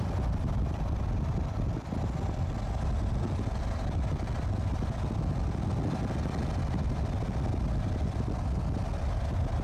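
Steady, loud road and engine noise of a pickup truck carrying a camper, driving at speed and heard from inside the cab.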